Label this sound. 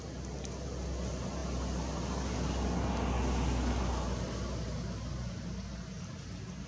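vehicle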